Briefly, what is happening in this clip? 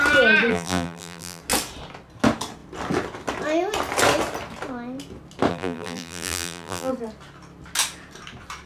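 Beyblade spinning tops launched onto a clear plastic tub lid, spinning and clattering against the plastic with many sharp clicks and knocks.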